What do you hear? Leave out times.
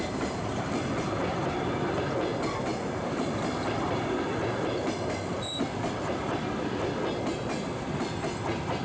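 Passenger coaches rolling past close by: a loud steady rumble of wheels on rails with runs of clickety-clack over the rail joints.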